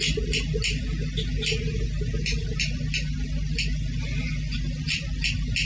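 Hair scissors snipping the ends of hair: about a dozen short, sharp snips in small irregular groups, with a brief pause in the middle, over a low steady hum.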